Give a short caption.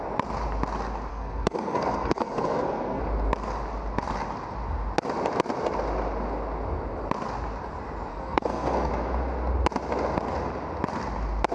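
Fireworks display close overhead: a continuous barrage of aerial shells launching and bursting, with many sharp bangs in quick succession and no let-up.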